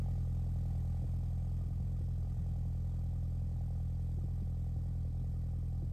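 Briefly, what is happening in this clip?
A 2021 Ford Bronco's engine starts abruptly and runs loud and steady through its new MBRP 3-inch stainless cat-back exhaust with a single high-clearance rear-exit tip.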